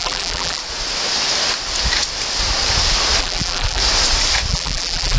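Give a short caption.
A goat cropping grass close to the microphone: continuous crackling and rustling of dry grass being torn and chewed, over a steady high hiss.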